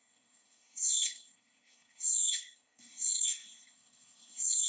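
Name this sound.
flying squirrel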